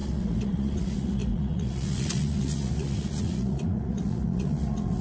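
Steady low rumble of a car's engine and tyres while driving, heard from inside the cabin.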